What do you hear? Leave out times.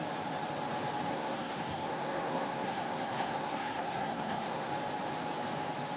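Automatic spray booth running: a steady hiss of the spray guns and booth air as fluorocarbon coating is sprayed, with a constant mid-pitched whine through it.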